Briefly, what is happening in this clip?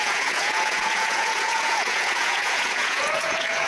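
Audience applauding in a concert hall, starting suddenly just as the orchestral piece ends, and keeping up a steady, even clapping.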